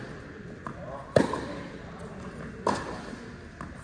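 Tennis rally on an indoor court: sharp pops of rackets striking the ball and the ball bouncing, about one every second and a half, the loudest about one and a half seconds in, each echoing briefly in the hall.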